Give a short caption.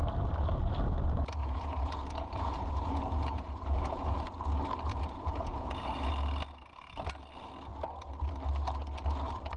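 Mountain bike ridden fast down a dirt forest trail, heard through a bike-mounted action camera: constant wind rumble on the microphone over tyre noise and rattle from the bike, with a few brief lulls.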